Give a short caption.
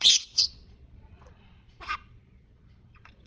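Budgerigar chirping and squawking in short, sharp, high calls.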